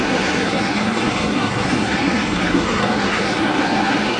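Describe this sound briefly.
Single-engine propeller plane's engine running at a steady drone.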